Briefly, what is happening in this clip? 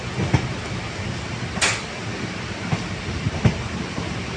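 Passenger express train running, heard from an open coach window: a steady rumble of wheels and rushing air.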